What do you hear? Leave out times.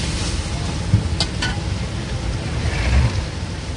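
Sauce sizzling in a steel wok as a metal spatula stirs it.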